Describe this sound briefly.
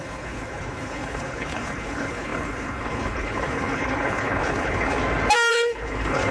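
Preserved CIÉ 141 class diesel-electric locomotives B141 and B142 running, their EMD two-stroke engines working as they move, across several clips joined by abrupt cuts.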